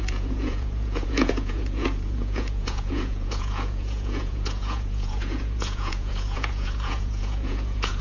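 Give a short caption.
A person biting and chewing mouthfuls of snowy crushed ice, giving many short irregular crunches, mixed with a metal spoon scraping through the ice in a plastic tub. A steady low hum runs underneath.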